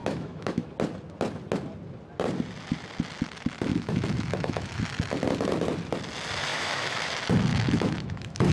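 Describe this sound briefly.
Aerial fireworks display.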